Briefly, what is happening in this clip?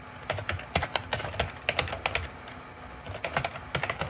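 Typing on a computer keyboard: quick runs of keystroke clicks in four or so bursts, with short pauses between them.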